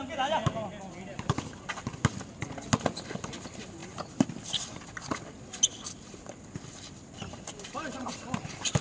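A basketball bouncing on an outdoor concrete court and players' shoes on the concrete, giving a scatter of sharp thuds, with shouted voices at the start and again near the end.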